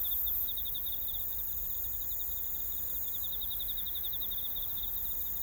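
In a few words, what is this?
cricket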